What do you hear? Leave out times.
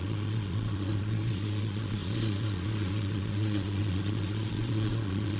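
Ford TW-30 tractor's turbocharged six-cylinder diesel running steadily under load, pulling a New Holland 4860S big square baler, with a deep hum that grows steadily louder as the tractor comes closer.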